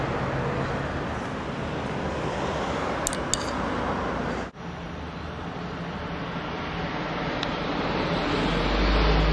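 Steady rushing noise of road traffic, with a momentary drop-out about halfway through and a deeper rumble building near the end.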